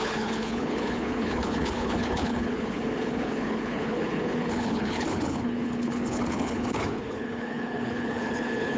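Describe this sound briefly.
Rear-loader garbage truck's hydraulic cart tipper lifting a wheeled cart and dumping it upside down into the hopper: a steady engine-and-hydraulic-pump hum with scattered knocks and rattles of the cart and falling trash.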